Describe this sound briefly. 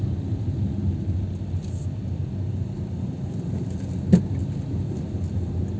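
Steady low rumble of a car's engine and tyres heard from inside the cabin at low speed.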